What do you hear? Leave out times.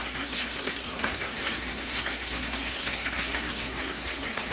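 Oil frying in a pan: a steady crackling sizzle, with a low steady hum under it.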